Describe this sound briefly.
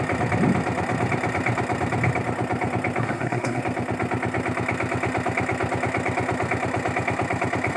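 Kamco power tiller's single-cylinder diesel engine catching after hand-cranking.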